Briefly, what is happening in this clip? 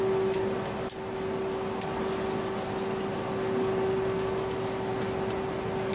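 Scattered light metallic clicks as a chrome-plated dental lab articulator is handled, its hinged arms and spring-loaded parts knocking together.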